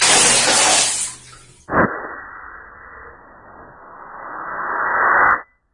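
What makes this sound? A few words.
water balloon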